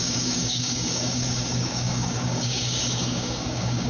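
A steady high hiss that cuts off sharply about two and a half seconds in, over a steady low electrical-sounding hum.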